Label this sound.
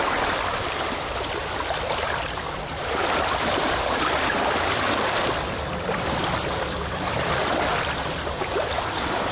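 rowboat oars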